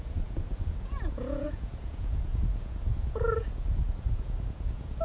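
Cougar giving three short pitched calls, about two seconds apart, over a low rumble.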